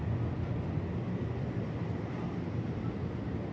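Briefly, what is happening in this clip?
Steady street noise: a low traffic rumble with indistinct voices.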